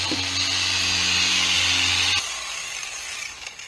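Dual-action polisher with a 3.5-inch backing plate and foam pad running steadily while buffing gel coat; it switches off about two and a half seconds in and the sound dies away.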